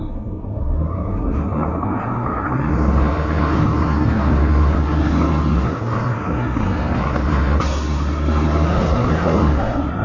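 Mercedes-Benz O405 city bus's diesel engine heard from inside the bus as it pulls along, its note rising as it accelerates, with a hiss of released compressed air from the bus's air system about seven and a half seconds in.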